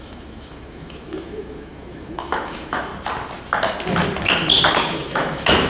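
Table tennis rally: a celluloid-type ball hitting rubber bats and the table in a quick series of sharp clicks. It starts about two seconds in after a quiet pause and is loudest near the end.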